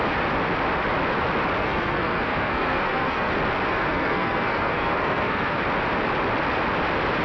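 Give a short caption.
Loud, steady rush of air over the onboard camera of an electric box-wing FPV airplane in flight, with a faint steady whine from its rear-mounted electric motor and propeller.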